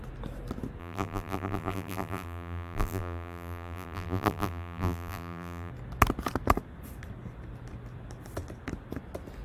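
Computer keyboard typing, faint: scattered keystroke clicks in short runs, over a low steady hum.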